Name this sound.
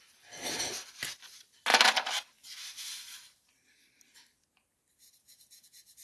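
marker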